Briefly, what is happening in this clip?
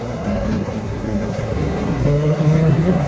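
Electric traction motor of a MAN Lion's Classic city bus converted from diesel to electric, heard from inside the cabin as the bus pulls away.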